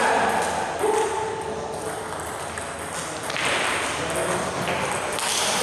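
Table tennis ball clicking off the bats and the table during play, with voices in the hall.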